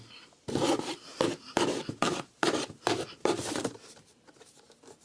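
A large knife hacking into a cardboard shipping box: a run of rough scraping, tearing strokes, about two a second, that stops about three and a half seconds in.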